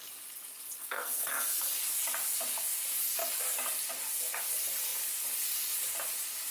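Freshly added chopped onions sizzling in hot peanut oil in a nonstick kadai while being stirred with a wooden spatula. The sizzle grows louder about half a second in, when the stirring starts, with short knocks and scrapes of the spatula against the pan.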